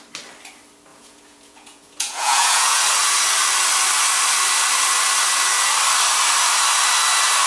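Handheld hairdryer switched on about one and a half seconds in and running steadily, a quite loud, even rush of blown air with a faint whine in it; it is switched off at the very end. A few faint knocks come before it starts.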